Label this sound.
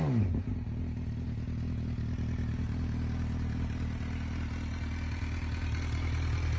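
motorcycle engine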